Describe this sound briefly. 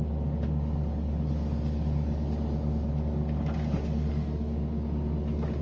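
Yanmar mini excavator's diesel engine running steadily. Scattered knocks and scrapes come from the bucket digging mud and vegetation out of a ditch.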